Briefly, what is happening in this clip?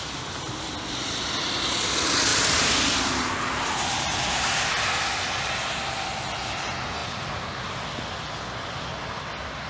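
A vehicle passing on a wet road.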